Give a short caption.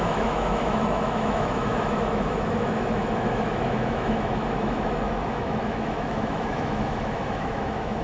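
A train of Pullman coaches running past at speed behind a steam locomotive, with steady wheel-on-rail noise. The noise eases slightly as the train draws away.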